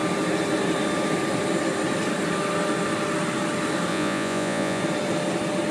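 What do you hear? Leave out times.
A machine motor runs steadily and loudly, a constant hiss with a steady whine in it that does not change.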